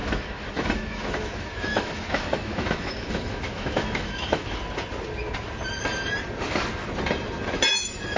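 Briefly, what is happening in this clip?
Freight train cars rolling past, wheels clicking steadily over the rail joints.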